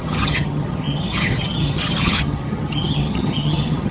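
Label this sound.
fork on plate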